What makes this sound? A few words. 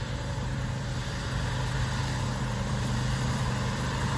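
miniature locomotive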